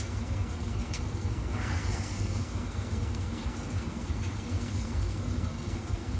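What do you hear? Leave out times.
A steady low rumble with a faint hum, broken by a few short scraping or rustling noises and light knocks.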